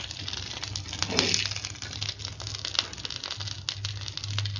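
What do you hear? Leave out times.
Hot oil sizzling and crackling with quick pops in the pan where masala-coated Indian mackerel was shallow-fried, the flame just switched off.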